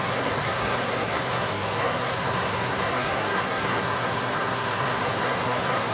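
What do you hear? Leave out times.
Kohler V-twin engine running steadily, with an even engine drone and a faint steady whine riding on it.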